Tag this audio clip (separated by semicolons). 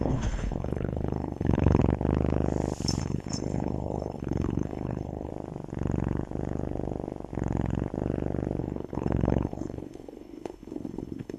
purr; pet; purring; cat